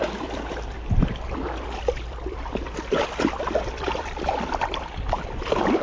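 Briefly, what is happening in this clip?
Shallow water splashing and sloshing around a hand holding a rainbow trout as it is released, in short, irregular splashes.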